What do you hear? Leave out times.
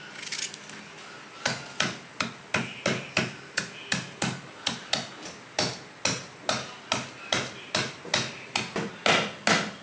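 A hand-held smooth stone pounding boiled potato pieces against a wooden chopping board, crushing them for aloo thechwani.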